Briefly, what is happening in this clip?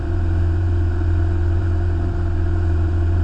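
Engine and propeller of a light single-engine piston aircraft, a steady, unchanging drone heard from inside the cockpit.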